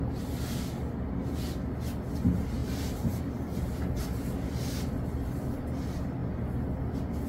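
Soft, irregular swishes and dabs of an ink brush on paper, over a steady low room hum, with a brief soft thump about two and a half seconds in.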